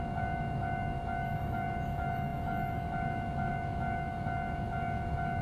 Jianguo E. Rd., Taoyuan Dist. - train runs through
Next to the railroad track, Traffic sound, The train runs through, Zoom H2n Spatial
Guishan District, Taoyuan City, Taiwan, July 2017